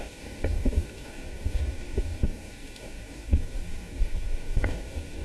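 Computer mouse clicks, several spread out a second or so apart, over an uneven low rumble.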